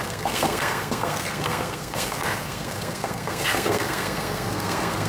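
Fried petha sticks being stirred with a wooden spatula in thick, bubbling sugar syrup in a nonstick pan over the flame: a steady soft sizzle with scattered light scrapes and taps of the spatula as the syrup cooks onto the sticks as a coating.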